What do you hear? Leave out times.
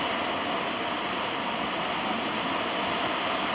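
Airbus A330-200 jet engines at high thrust on the takeoff roll: a steady, broad rush that grows slowly louder as the airliner speeds past.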